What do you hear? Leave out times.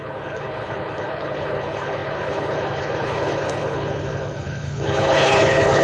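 GE Dash 8-32BWH diesel locomotive blowing its air horn for a grade crossing as it approaches over the rumble of its engine: one long blast.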